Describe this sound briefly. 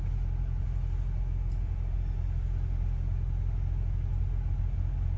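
Steady low rumble of a double-decker bus running, heard from its upper deck, with a few faint clicks and rattles over it.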